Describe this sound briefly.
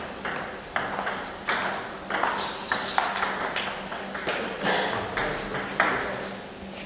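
Table tennis rally: the ping-pong ball clicking off the rubber-faced paddles and bouncing on the table, quick runs of sharp taps with short breaks between points.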